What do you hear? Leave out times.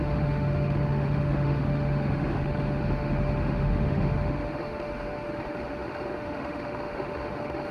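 Engines of a convoy of police vehicles driving past one after another.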